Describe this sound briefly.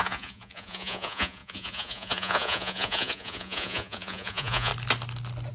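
Clear cellophane sticker sleeves crinkling and crackling as they are handled and opened.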